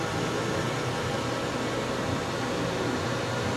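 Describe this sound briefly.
Steady running hum and hiss of the Doosan DNM-400 vertical machining center, with a few faint steady tones and no change in level.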